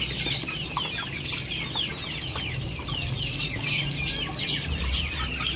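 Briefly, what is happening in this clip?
Poultry feeding on shredded cabbage: chickens cluck and give many short high chirps, while sharp clicks of bills pecking come through.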